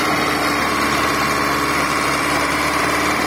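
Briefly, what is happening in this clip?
Caterpillar D3 crawler dozer's diesel engine running steadily.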